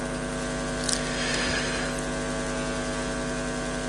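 Steady electrical mains hum from the sound system, with a faint tick about a second in.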